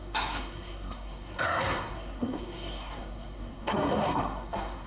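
Kitchen clatter: a handful of separate sharp knocks and clinks, like dishes and cupboard doors or drawers, the loudest about one and a half seconds in and again around four seconds in.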